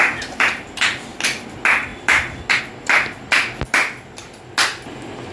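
Hands clapping in a steady rhythm, about two claps a second, stopping about four and a half seconds in.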